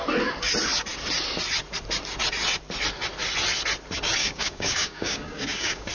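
Marker pen writing on flip chart paper: an uneven run of short, scratchy rubbing strokes.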